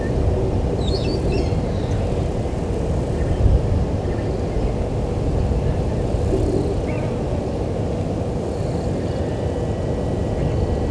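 Steady outdoor bush ambience with a low rumble, broken by a few brief, faint bird calls, the first about a second in and another past the middle. A faint thin steady high tone comes in near the end.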